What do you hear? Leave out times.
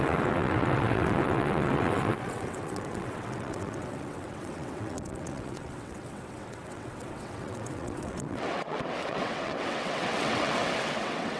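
Volcanic eruption roaring continuously, the steady jet-like roar of lava fountaining from the vent, swelling and easing in loudness.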